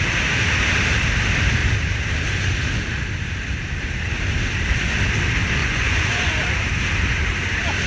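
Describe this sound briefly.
Wind rushing over the microphone and the Intamin hyper coaster train running at speed on its steel track, a steady loud roar with a low rumble.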